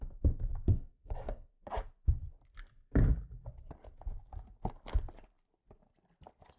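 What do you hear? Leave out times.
Trading cards being handled and laid down on a table.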